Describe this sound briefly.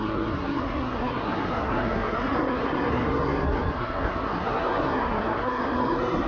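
Road traffic.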